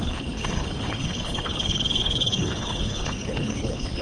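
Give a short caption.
Night-time insects calling.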